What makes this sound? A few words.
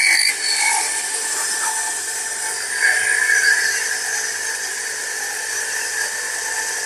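water pump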